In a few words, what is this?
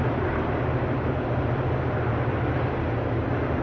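diesel locomotive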